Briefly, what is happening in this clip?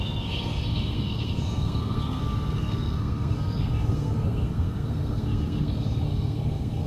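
Ambient background soundtrack: a steady low drone with held tones.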